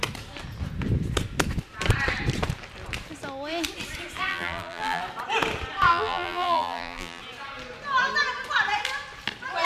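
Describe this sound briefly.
Shuttlecock (đá cầu) being kicked back and forth in a rally: sharp short taps from shoe hitting shuttlecock.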